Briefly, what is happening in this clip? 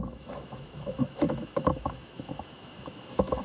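Irregular knocks and clatter against the hollow hull of a fishing kayak as the landing net is grabbed and swung about.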